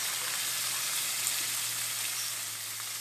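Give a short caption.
Bacon sizzling on a hot camp griddle.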